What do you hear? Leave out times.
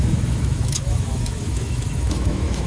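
Steady low street rumble, with several sharp metallic clicks of stainless tongs knocking against a charcoal grill's wire grate as meat is turned.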